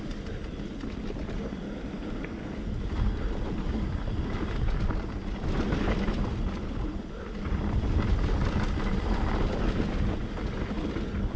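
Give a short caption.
Trek Remedy 8 mountain bike descending a rough, wet trail: continuous rattling and clattering of the bike and tyres over the ground.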